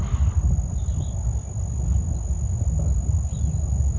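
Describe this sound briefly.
Outdoor field ambience: a steady, high-pitched insect drone over a low, fluctuating rumble, with a few faint bird chirps.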